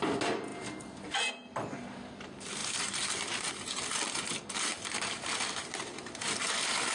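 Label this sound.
aluminium foil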